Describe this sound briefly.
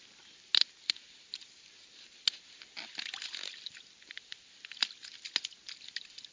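Water sloshing and trickling in a hole cut through the ice as a fyke net is worked by hand in it, with several sharp clicks and knocks between the splashes.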